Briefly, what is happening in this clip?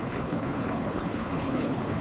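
Steady outdoor background noise, an even rumble and hiss.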